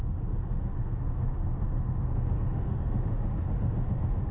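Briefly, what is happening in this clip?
Road and tyre noise inside the cabin of a Tesla Model X electric SUV at highway speed, a steady low rumble with no engine note.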